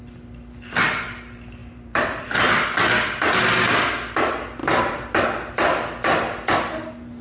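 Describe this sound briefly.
A mallet knocking the pieces of a cutting-board glue-up held in pipe clamps.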